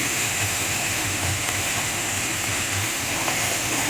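Onion-tomato masala sizzling steadily in hot oil in a frying pan while a spatula stirs it. The tomatoes are being fried until soft.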